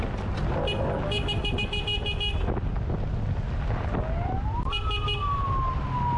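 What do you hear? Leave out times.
Vehicle horns honking.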